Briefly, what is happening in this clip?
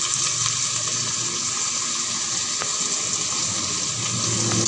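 Chicken pieces, garlic, onion and tomato frying in oil in a stainless steel stock pot: a steady sizzle.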